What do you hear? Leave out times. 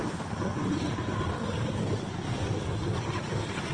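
Wind buffeting the microphone: a loud, steady, low rushing noise that starts suddenly.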